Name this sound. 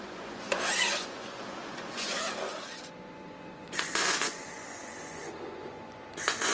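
file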